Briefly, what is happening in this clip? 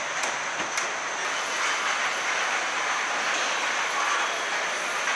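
Truck assembly line factory noise: a steady mechanical din of conveyors and machinery.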